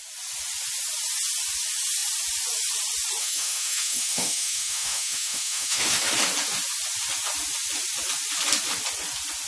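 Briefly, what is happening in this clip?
Paint spray gun hissing steadily as it lays a light coat of paint on the bus's interior panels.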